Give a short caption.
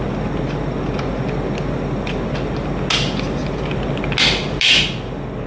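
Handling noise from an electric shaver and its plastic box: faint scattered clicks and taps.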